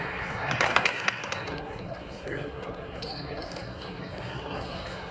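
Large-hall ambience of indistinct voices, with a short run of sharp table tennis ball clicks about half a second in.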